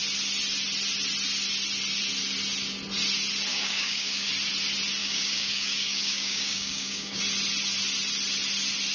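Laser cutting machine cutting out a speaker grill: a loud, steady hiss over a low steady hum. The hiss breaks off for a moment twice, near three and seven seconds in, and starts again at once.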